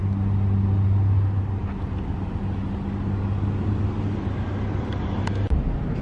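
A motor vehicle engine running steadily with a low hum over road noise. The hum stops abruptly about five seconds in, with a couple of sharp clicks and a thump.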